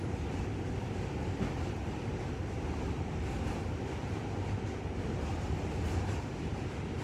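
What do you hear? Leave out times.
An R46 subway car running along the line, heard from inside the car: a steady rumble of wheels on the rails and the car in motion.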